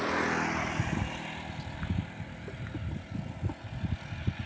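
A propeller aircraft flying past: its engine noise swells to a peak within the first second, then fades away. Wind thumps on the microphone throughout.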